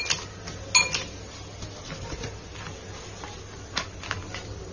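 Borosil glass mixing bowls clinking as they are handled and set down: two sharp, ringing clinks about a second apart near the start, then a few lighter taps about four seconds in.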